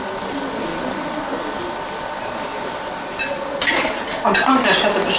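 A faint steady hiss, then from about four seconds in, cutlery clinking and scraping against plates and bowls as several people eat.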